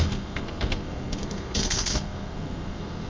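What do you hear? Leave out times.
Computer keyboard being typed on.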